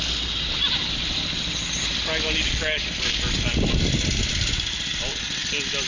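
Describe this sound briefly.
Small mini bike engine idling steadily.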